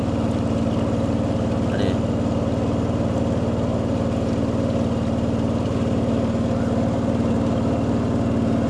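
A river boat's engine running steadily while under way, heard from on board as an even, unchanging drone.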